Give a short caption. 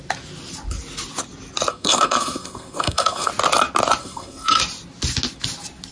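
A plastic jar of green craft paint being handled and its screw lid twisted off: a run of scraping, crackling plastic noises.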